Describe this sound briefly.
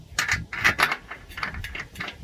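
Irregular small metal clicks and rattles as an eye bolt is fitted and turned into the diving-board ladder plate hardware.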